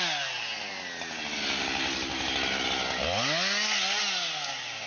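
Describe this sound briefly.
Husqvarna 272XP two-stroke chainsaw at full throttle cutting into a tree trunk.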